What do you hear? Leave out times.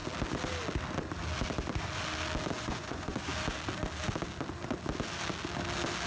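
Aerial fireworks display: a rapid, continuous barrage of bangs from shells bursting overhead, with no let-up.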